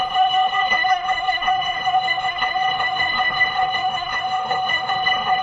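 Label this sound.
level crossing bell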